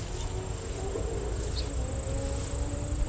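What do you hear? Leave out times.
Insects trilling in one steady, high-pitched drone over a low rumble.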